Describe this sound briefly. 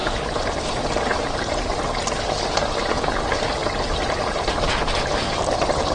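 Chicken curry sauce simmering in a large pot on a gas flame, with faint scattered pops of bubbles.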